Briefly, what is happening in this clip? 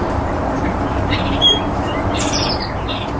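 Small caged finches chirping.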